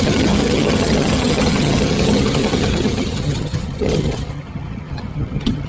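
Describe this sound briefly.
Domestic sewing machine running steadily, stitching through layered fabric, with a steady hum under the needle noise.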